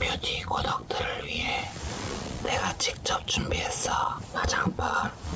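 A person whispering in Korean close to a microphone, in short phrases with brief pauses between them.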